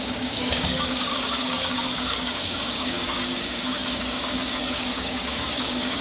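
Steady rushing of a gas wok burner heating oil in a carbon-steel wok, under a steady low hum, with a couple of light clicks of the steel ladle against the wok late on.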